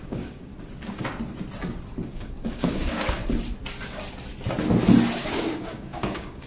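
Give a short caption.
Cardboard box being opened and unpacked by hand: irregular scrapes, knocks and rustles of cardboard and paper.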